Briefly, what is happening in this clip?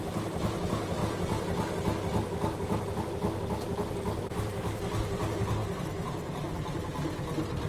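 Large three-cylinder Fairbanks Morse stationary engine running steadily.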